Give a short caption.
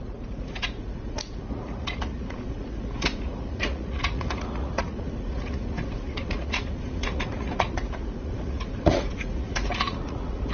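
Plastic Lego bricks clicking and snapping together as pieces are pressed onto a model, in irregular sharp clicks.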